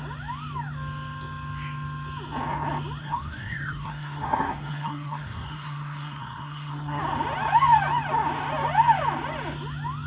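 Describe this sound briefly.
Stepper motors of a homemade CNC machine whining as it traces PCB tracks. The pitch sweeps up and down in arcs as each move speeds up and slows down, with steady held tones between moves, over a steady low hum.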